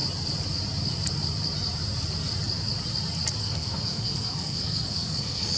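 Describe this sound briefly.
Outdoor ambience.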